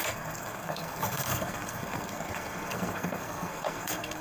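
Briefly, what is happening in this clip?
Scattered light clicks and knocks of hands working at a small electrical board, about a dozen spread unevenly, over a steady background hum.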